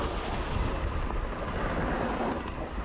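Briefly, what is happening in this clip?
Husqvarna electric mountain bike riding fast down a rough forest trail: tyres rumbling and the bike rattling and clattering over roots and stones, with wind buffeting the microphone.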